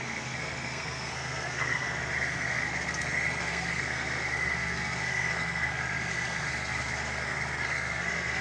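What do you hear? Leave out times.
Shantui SD16 crawler bulldozer's diesel engine running steadily as the dozer pushes through brush and bamboo.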